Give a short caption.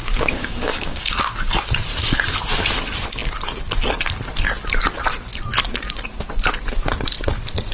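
Close-miked chewing and biting on braised chicken feet: a constant irregular run of wet clicks and small crunches as skin, tendon and cartilage are chewed.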